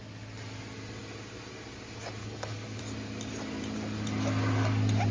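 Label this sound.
motor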